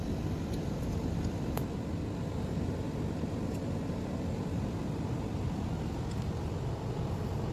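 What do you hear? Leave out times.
Steady road noise inside a moving car's cabin: the engine and tyres make a low rumble, with a few faint clicks.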